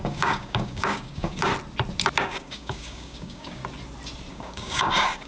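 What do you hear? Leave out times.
Kitchen knife chopping onion, mushrooms and sausage on a wooden cutting board.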